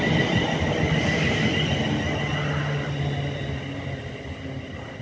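West Midlands Railway Class 350 Desiro electric multiple unit pulling out, its traction motors giving a steady whine over the rumble of the wheels, loudest about half a second in and then fading as it draws away.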